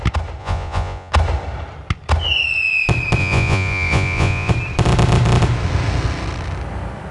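Fireworks display: a rapid string of bangs, about three a second, then a long whistle falling slightly in pitch, with more bangs over it. A quick dense burst of bangs follows about five and a half seconds in, then the sound fades to a rumble near the end.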